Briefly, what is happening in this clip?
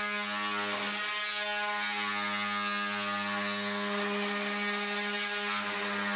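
Oscillating multi-tool cutting into the base of an oak partition-frame post, undercutting it so a floorboard can slide beneath. It gives a steady high buzz with the blade rasping in the wood.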